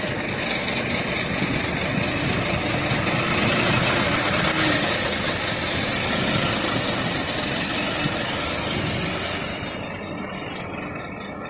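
Isuzu KV100 truck's diesel engine idling steadily, with a hiss that swells and fades about four to five seconds in.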